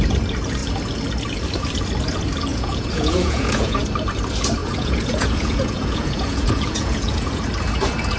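Steady trickling and pouring of water in aquarium tanks, from the filter and circulation outflows.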